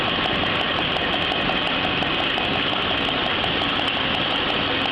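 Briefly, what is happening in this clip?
PCMC napkin converting machine running steadily: its electric drive motor, belts and rollers give a loud, unbroken mechanical din with a strong high hiss.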